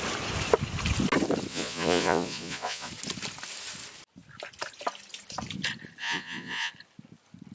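Raw chicken pieces sliding and dropping from a steel bowl into a large steel pot: a run of wet slaps and small knocks on metal for about four and a half seconds, then only a few scattered taps.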